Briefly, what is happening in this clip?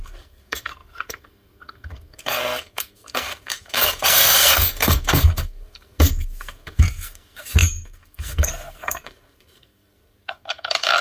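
Power drill-driver run in many short bursts.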